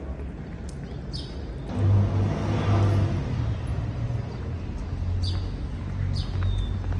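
A motor vehicle passing on the street: its engine hum swells about one and a half seconds in, then settles into a steady low hum. Short high bird chirps sound a few times.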